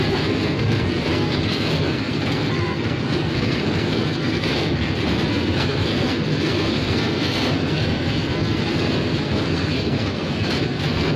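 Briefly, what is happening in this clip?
Children's miniature park train ride running: a steady rumble and rattle from the moving car, with frequent light knocks.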